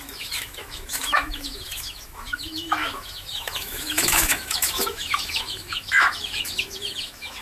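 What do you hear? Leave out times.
Chickens clucking.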